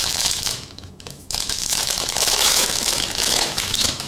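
Foil wrapper of a Prizm Premier League trading-card pack being crinkled and torn open by hand. A short burst of crinkling comes first, then a pause about a second in, then a longer stretch of crinkling and tearing.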